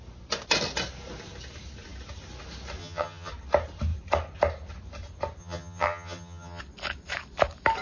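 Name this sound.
mortar and pestle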